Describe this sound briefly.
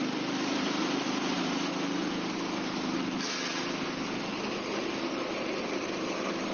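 Flexible screw conveyor running: its drive motor hums steadily while granules hiss through the spiral inside the tube and drop out at the discharge chute.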